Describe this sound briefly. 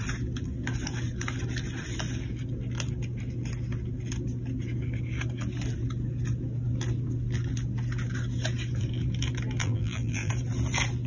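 A paper sheet being folded and creased by hand: soft rustling and many small crackling ticks, over a steady low hum.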